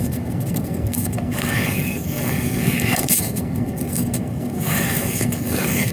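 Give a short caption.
Pencil scratching on painted paper as feather shapes are traced around a paper tracer, coming in short stretches with a couple of light taps. A faint steady hum runs underneath.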